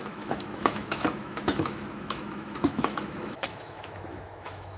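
Wire whisk clicking and tapping irregularly against a stainless steel mixing bowl as it stirs thin rice-flour batter, for about three and a half seconds. A low steady hum follows near the end.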